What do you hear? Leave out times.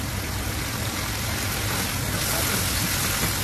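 Steady low hum and hiss from a gas stove while chicken karahi cooks in a nonstick wok. A wooden spoon stirs the pan.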